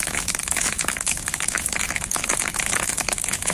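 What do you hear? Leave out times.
Bonfire of old scrap wood planks burning fiercely, with dense, continuous crackling.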